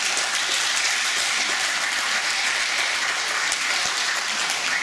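A large group of judoka, mostly children, applauding together: steady, dense clapping from many hands.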